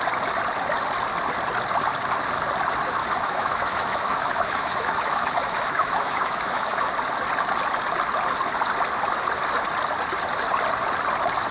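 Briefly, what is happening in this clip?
Small creek pouring over a low rock ledge into a shallow pool: a steady splashing and trickling of running water.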